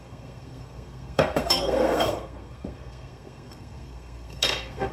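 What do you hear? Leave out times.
Tableware handling during a meal: a metal ladle and a large ceramic ramen bowl clinking and knocking, with slurping of broth.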